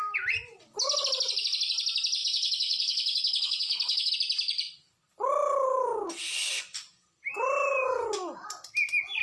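White-rumped shama (Bahorok murai batu) singing: a few short phrases, then a rapid, even trill of about ten notes a second for about four seconds, then a run of arched, down-slurred whistles.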